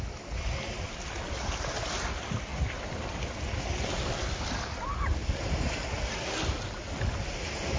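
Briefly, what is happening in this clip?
Sea waves washing against a stone pier, with wind buffeting the microphone as a low rumble.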